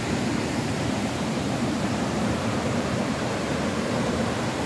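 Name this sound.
waterfall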